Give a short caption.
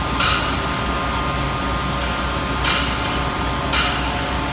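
Demag AC 350 mobile crane's engine running steadily while it lowers a lattice crane section, with sharp knocks now and then, several in quick clusters.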